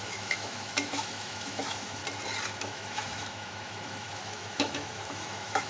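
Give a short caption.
Fried taro pieces sizzling in spiced oil in a frying pan while a metal spoon stirs them, with scattered scrapes and taps of the spoon against the pan.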